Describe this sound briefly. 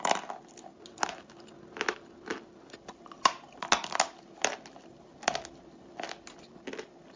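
Close-miked biting and chewing of crumbly chalk pieces coated in paste.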